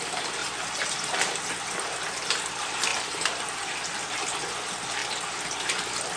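Steady trickling hiss of water from aquarium filters running, with faint scattered clicks and crinkles of a small packet being handled and opened.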